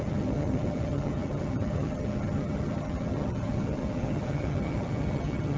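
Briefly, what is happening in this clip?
Ultrasonic tank running.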